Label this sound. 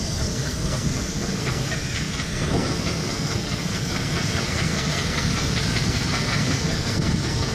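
train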